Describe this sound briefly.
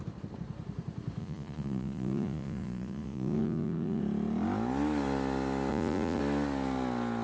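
Bajaj Pulsar NS160's single-cylinder engine running as the bike is ridden.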